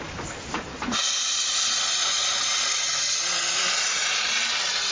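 Steam locomotive (the replica of the 1853 Förstlingen) letting off steam: a loud, steady hiss that starts suddenly about a second in. Before it there is a low rumble with knocks.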